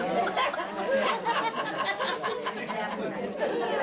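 Several women talking over one another at once: overlapping chatter with no single clear voice.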